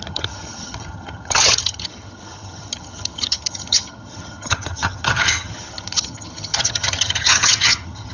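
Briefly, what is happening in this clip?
Hard plastic toy garage playset being handled: plastic parts clicking, knocking and snapping.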